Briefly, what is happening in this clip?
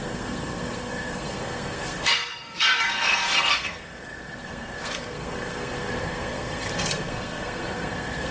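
Irregular metallic clinks and knocks of steel parts and tools being handled during assembly of a steel-tube bender frame, in scattered clusters, over a steady faint electrical hum.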